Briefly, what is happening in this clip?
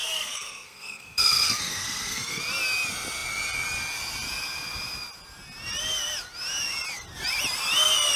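Eachine Aurora 90 micro FPV quadcopter's motors whining in flight, the pitch gliding up and down with the throttle and the sound fading and swelling as the quad flies away and back.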